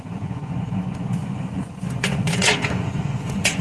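Tarot cards being handled: a few light clicks and brushes of card on card as one is drawn from the deck, the sharpest in the second half, over a steady low hum.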